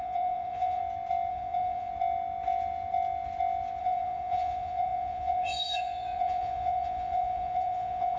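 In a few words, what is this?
train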